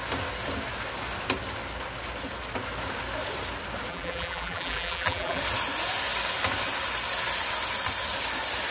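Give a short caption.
Bottle gourd, carrots, meat and pancit noodles sizzling in a pan as a wooden spatula stirs them, with a few sharp clicks of the spatula against the pan.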